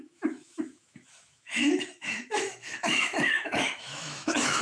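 A man's fit of laughter: short rhythmic laughing pulses that die away about half a second in, then, after a brief pause, louder breathy bursts broken by coughing.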